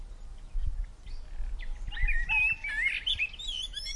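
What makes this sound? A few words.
bird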